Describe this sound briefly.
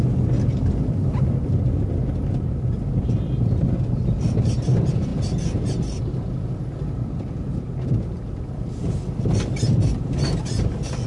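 Steady low drone of a vehicle's engine and road noise heard from inside the cabin while driving.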